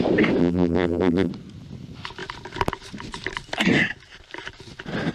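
Wind rushing over a helmet-mounted microphone during a low landing approach, dying away after about a second and a half. Quieter scattered clicks and rustles follow, with a short breathy sound about three and a half seconds in.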